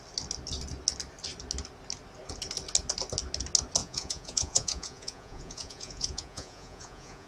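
Typing on a computer keyboard: a quick run of keystrokes, densest in the middle and dying away near the end.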